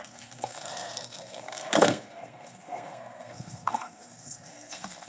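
Garden hose spray hissing and splashing onto the grass and a German Shepherd, who jumps and snaps at the stream. A few short splashes and knocks come through, with one loud brief burst a little over one and a half seconds in.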